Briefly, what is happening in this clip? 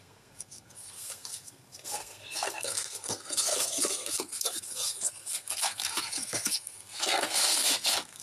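A cardboard parcel and its plastic packaging being torn open and handled: irregular tearing, rustling and crinkling of tape, bubble wrap and plastic film.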